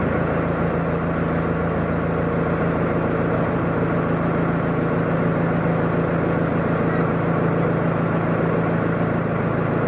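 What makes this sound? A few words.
boat engine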